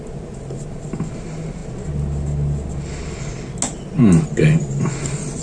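Small screwdriver working on the metal parts of a Dupont Minijet lighter. A long stretch of faint room tone gives way to a light click about three and a half seconds in, then a short sharp metallic clatter near the end.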